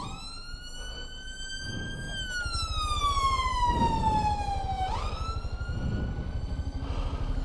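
Ambulance siren wailing close by: a long tone that climbs quickly, then sinks slowly in pitch, over and over. The Royal Enfield Scram 411's single-cylinder engine idles underneath as a low steady rumble.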